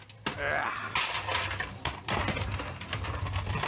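Plastic parts of a cheaply made VCR clicking, knocking and cracking as the front panel comes off and the chassis is handled, with a sharp knock about a second in and another a little after two seconds.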